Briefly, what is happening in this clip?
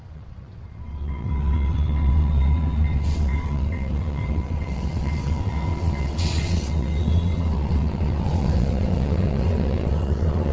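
Trinity Railway Express commuter train of bilevel coaches coming alongside the platform.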